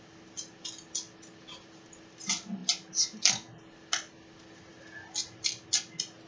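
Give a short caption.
A deck of oracle cards being shuffled by hand: quick runs of crisp card clicks, a few at a time, with short pauses between.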